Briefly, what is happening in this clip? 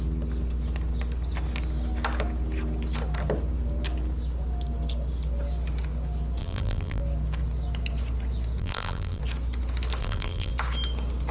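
Irregular small metal clicks and taps of a hand screwdriver turning the screws of a Kwikset deadbolt latch into a door edge, with the latch plate rattling as it is handled, over a steady low hum.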